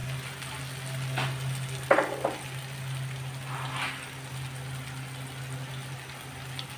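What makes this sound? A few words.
frying oil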